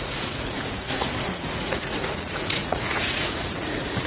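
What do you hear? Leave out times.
An insect chirping steadily.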